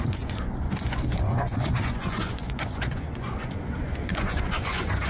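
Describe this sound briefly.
Two Siberian huskies play-fighting, making short whiny yips and whimpers, with many quick clicks and scuffles of paws on wooden deck boards.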